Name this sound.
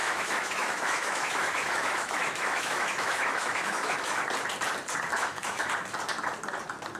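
applause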